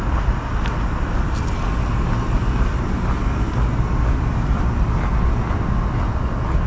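Outdoor ambience: a steady low rumble under an even hiss, with a few faint ticks about a second in and near the end.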